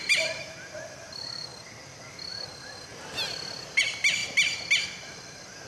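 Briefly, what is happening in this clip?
Southern lapwings (quero-quero) calling: bursts of rapid, repeated shrill calls that come and go several times.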